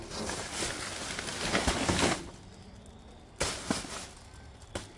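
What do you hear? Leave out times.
Rummaging through a dumpster's contents by hand.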